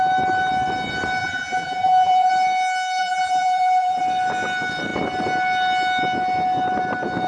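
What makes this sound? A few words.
tornado siren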